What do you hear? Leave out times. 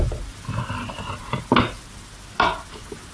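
Handling of an electric wafer maker.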